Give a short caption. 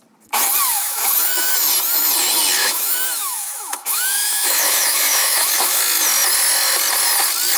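Light, scattered clicks and knocks of handling.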